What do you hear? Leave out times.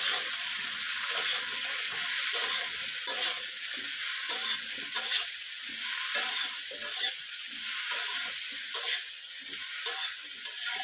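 Cauliflower florets sizzling in hot oil in a karai while a spatula stirs them, scraping and knocking against the pan at uneven intervals.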